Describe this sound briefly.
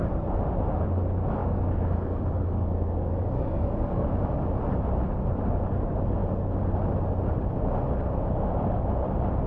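Motorcycle riding at road speed: a steady engine drone under constant wind rush.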